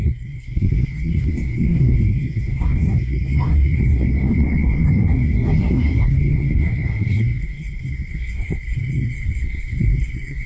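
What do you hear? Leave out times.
A steady, high-pitched chirring of night insects throughout, over low rustling and thudding of footsteps through wet grass and mud.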